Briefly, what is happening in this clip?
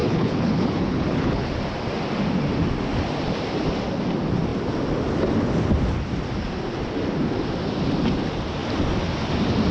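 Whitewater rapids of a river running at about 600 cfs rush loudly all around a kayak, heard up close.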